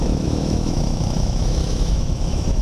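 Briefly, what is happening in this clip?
Wind buffeting the microphone of a motorcycle on the move, over the steady drone of motorcycle engines, with engine revs rising and falling now and then.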